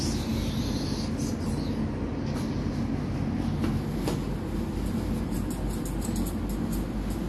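Grooming scissors snipping a Pomeranian's coat in short, crisp clicks, coming fast and close together in the last few seconds, over a steady low background noise.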